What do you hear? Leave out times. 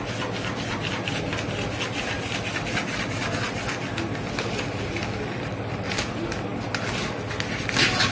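Scissors cutting through brown pattern paper.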